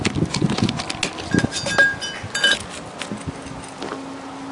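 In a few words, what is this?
metal hardware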